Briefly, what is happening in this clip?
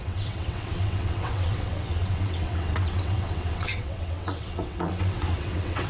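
Parker IM stainless steel fountain pen being uncapped by hand.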